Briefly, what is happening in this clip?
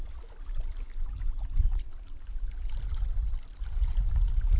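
Wind buffeting the microphone in an uneven low rumble, with small waves lapping and splashing against the shoreline rocks.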